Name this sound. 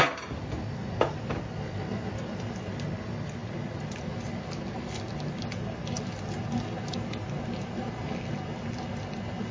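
foil pouch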